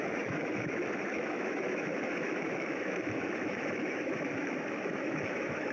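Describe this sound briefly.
Steady rushing and gurgling of creek water around a camera held underwater, with a few faint knocks.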